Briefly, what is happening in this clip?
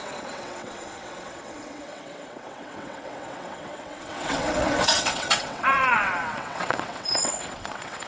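Electric drive of a quad converted with a Kunray 72-volt motor and chain, whining as it rides, the pitch slowly rising and falling with speed.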